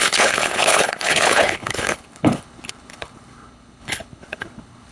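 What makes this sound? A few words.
booster pack wrapper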